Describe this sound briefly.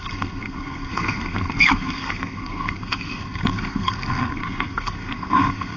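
Water lapping and swishing along the hull of a paddled racing boat under way.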